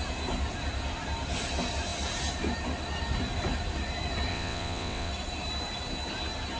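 Passenger train hauled by a WDG-4D diesel-electric locomotive (EMD GT46MAC, 16-cylinder EMD 710 engine) rolling slowly past: a steady low rumble with a thin, steady high-pitched wheel squeal over it. About one and a half seconds in, a burst of hiss lasts about a second.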